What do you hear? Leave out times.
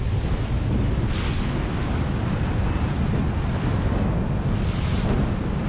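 Strong wind buffeting the microphone over the rush of water along the hull of a sailboat heeling under sail.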